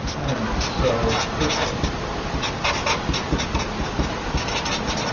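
Felt-tip marker writing on paper: a faint, steady run of short scratchy pen strokes.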